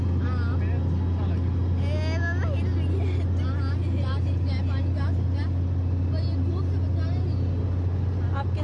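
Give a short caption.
Steady low drone of a car cabin at motorway speed.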